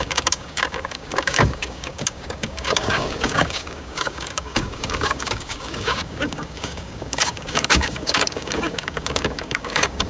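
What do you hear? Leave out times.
Irregular plastic clicks and rattles as the wiring connectors on a 2016 Ford Fusion's radio trim panel are worked loose by hand, coming in several short flurries.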